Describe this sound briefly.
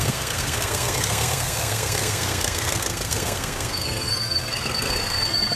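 Big vintage racing car engines running at low revs with a steady, deep rumble as the cars drive slowly past one after another.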